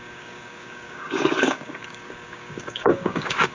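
A sip of hot energy drink slurped from a ceramic bowl, heard as a short slurp about one and a half seconds in, then a short sharp sound near three seconds and a few small mouth sounds. A faint steady electrical hum runs underneath.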